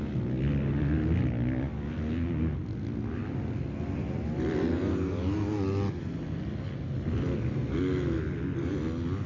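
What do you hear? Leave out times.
MX2 motocross bikes running around a dirt track, several engines revving up and down in pitch as riders accelerate over the bumps.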